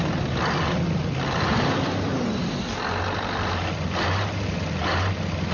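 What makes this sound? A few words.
truck engine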